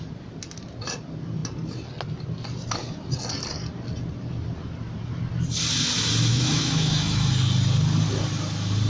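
A few small clicks as a mini air pump's hose connector is worked onto a motorcycle tyre valve, then, about six seconds in, a sudden loud hiss of air at the valve that slowly eases off.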